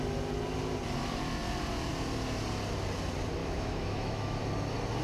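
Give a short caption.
Super Late Model dirt racing car's V8 engine at racing speed, heard from inside the cockpit. The engine is loud throughout.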